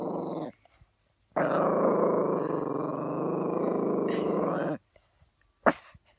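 Small black-and-tan dog growling in long, steady stretches: one that stops about half a second in, then after a short pause a louder growl lasting about three and a half seconds. A single sharp click near the end.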